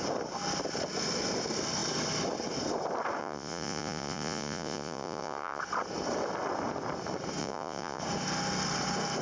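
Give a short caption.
Small boat engine running, mixed with heavy wind and water noise.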